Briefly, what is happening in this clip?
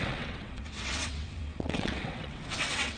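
A 19-shot consumer fireworks cake firing its shots in steady succession.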